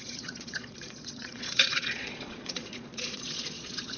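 A shaken cocktail being double-strained from a metal shaker tin through a fine-mesh strainer into coupe glasses: a faint trickle of liquid with a few light clicks.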